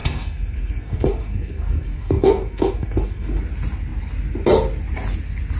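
Labradoodle eating from a stainless steel bowl set in a red holder. Its muzzle knocks the metal bowl, giving about four sharp clinks; the loudest comes about four seconds in.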